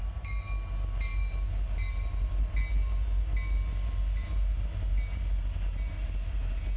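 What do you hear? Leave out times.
Empty coal train passing close.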